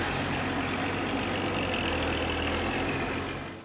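Large truck's engine idling, a steady low note, fading away near the end.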